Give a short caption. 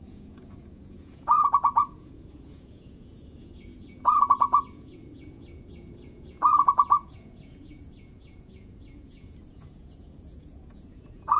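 Zebra dove (perkutut) cooing.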